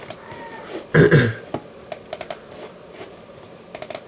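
Computer mouse clicks and keyboard taps in short quick runs of three or four, with a louder brief double noise about a second in.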